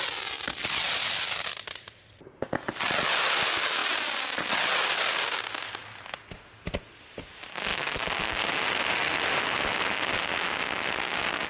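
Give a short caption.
Weco Elysium firework battery going off in a mass ignition, all its tubes fired together through added fuse: a loud, continuous rushing hiss thick with crackles and pops. It is heard in three long stretches with short breaks between them.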